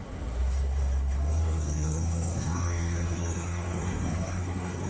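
A 1957 Ford Thunderbird's 312 V8 pulling away, heard from inside the car: a low exhaust drone that gets louder about half a second in and then holds steady. Its aftermarket mufflers give little silencing. A faint, thin high whine runs over the middle of it.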